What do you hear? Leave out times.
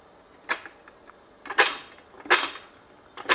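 Fly press with a hexagon punch being worked on a hot steel bar.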